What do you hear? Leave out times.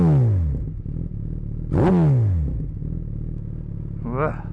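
Suzuki B-King's 1340 cc inline-four idling and revved at standstill with about nine throttle blips, each rising sharply and dropping back to idle.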